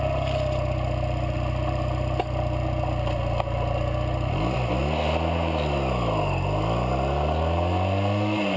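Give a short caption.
Motorcycle engine running at road speed under a steady rush of wind noise.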